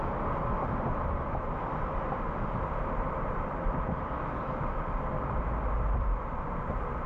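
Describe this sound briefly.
Car driving at highway speed: steady tyre and road noise with a low engine hum.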